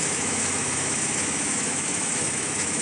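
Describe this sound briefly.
Richpeace multi-head computerized embroidery machine running and stitching: a steady mechanical chatter of needles and drive with a constant hum.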